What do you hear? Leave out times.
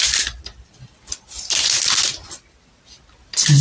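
Marker pen scratching and rubbing on paper in a series of strokes.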